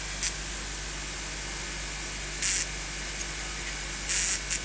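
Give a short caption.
Spark gap made from two halves of a relay, fed about 600 volts from a camera-flash circuit, arcing in hissing, crackling bursts.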